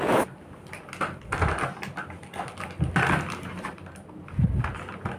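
Plastic toy race car being handled and pushed about: irregular light plastic clicks and rattles in short bursts.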